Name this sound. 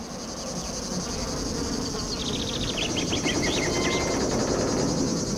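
insects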